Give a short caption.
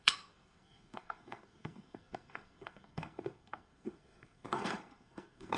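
Small plastic toy dishes, cups and utensils being handled.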